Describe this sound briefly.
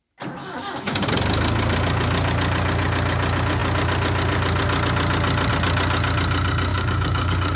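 Ford 5000 tractor's four-cylinder diesel engine on a cold start: two faint clicks.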